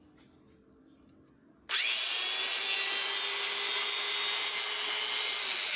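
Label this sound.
angle grinder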